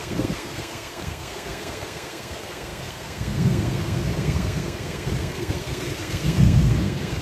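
Heavy rain and gusting wind of a thunderstorm downburst, a steady rushing hiss. The wind buffets the microphone in two strong low surges, one about three and a half seconds in and a louder one near the end.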